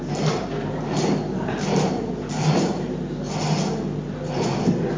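Stage curtain being drawn open, its runners rasping along the overhead track in a series of pulls, about one a second.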